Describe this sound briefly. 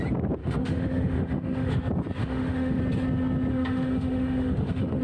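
Loud, steady machinery drone of fishing boats' engines and the deck winch hoisting a brail net of fish. A steady hum runs through it and breaks off briefly a few times.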